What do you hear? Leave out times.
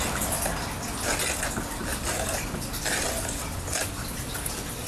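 Paintbrush dabbing and spreading Mod Podge over torn book-page scraps: faint wet, sticky brushing with a few light taps.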